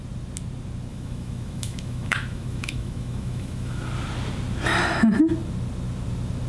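A few small clicks and taps from handling a plastic candy gel pen and a gummy candy, over a steady low hum. About five seconds in there is a louder rustle with a brief vocal sound.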